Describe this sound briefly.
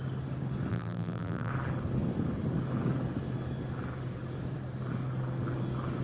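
A motor yacht's engine running at a steady low hum at slow cruising speed.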